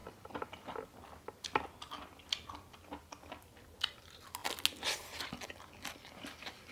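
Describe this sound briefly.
Close-up eating sounds.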